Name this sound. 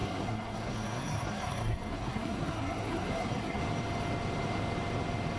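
machinery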